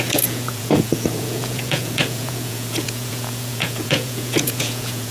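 Hand soldering a replacement surface-mount chip onto a circuit board: about ten small, irregular clicks and ticks as the soldering iron tip and solder wire work along the chip's pins, over a low steady hum.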